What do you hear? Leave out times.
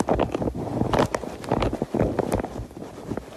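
Wrapping paper and sticky tape being handled while a small present is wrapped: irregular crinkles, rustles and sharp little crackles.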